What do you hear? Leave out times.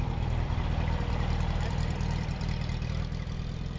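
Porsche 356 convertible's air-cooled flat-four engine running at a low, steady speed as the car drives slowly past and away.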